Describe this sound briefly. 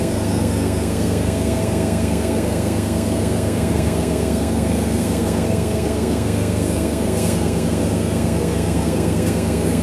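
Steady low machine hum with a faint higher tone, unchanging throughout, with a few faint ticks.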